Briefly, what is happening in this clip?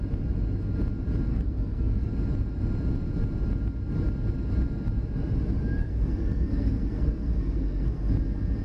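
Boeing 737 cabin noise on the approach: a steady low roar of the jet engines and airflow.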